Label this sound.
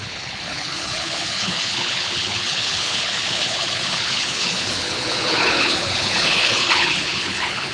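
frying meat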